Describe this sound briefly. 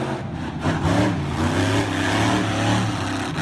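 Monster truck engine revving hard, its pitch climbing and falling again and again as the truck drives and jumps, with several sharp bangs along the way.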